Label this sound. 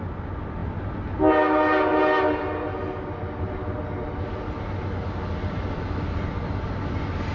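train horn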